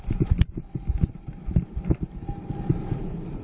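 Mountain bike rolling fast down a bumpy dirt singletrack, heard from a camera riding on the bike. There is a continuous irregular rattling and thudding from the bike jolting over the rough ground, with a low rumble of wind on the microphone.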